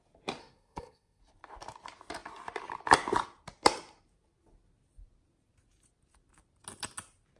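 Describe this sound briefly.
Small cosmetic containers (a nail polish bottle and a lipstick tube) handled close to the microphone: a few sharp clicks.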